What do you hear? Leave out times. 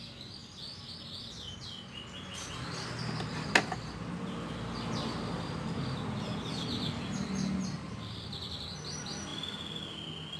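Canaries chirping and twittering in quick, high runs throughout.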